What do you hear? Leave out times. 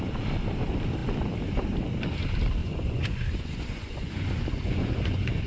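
Wind buffeting the action camera's microphone while a Pyga Hyrax mountain bike rolls fast down a dry dirt singletrack. Tyre noise on the dirt runs under it, with frequent short rattles and knocks from the bike.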